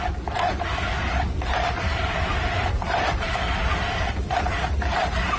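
Telephone being dialled: a rotary dial whirring back after each digit, about six runs of whirring of differing length, each set off by a click.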